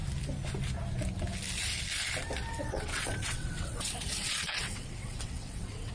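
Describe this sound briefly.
Fibrous husk of a young kopyor coconut being torn off by hand, in irregular sharp ripping strokes.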